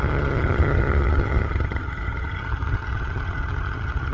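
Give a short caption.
Paratrike engine and propeller running steadily over a heavy low rumble of wind on the microphone.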